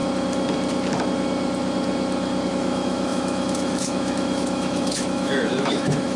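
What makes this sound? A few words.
hammer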